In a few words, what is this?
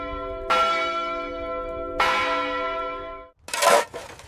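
church bell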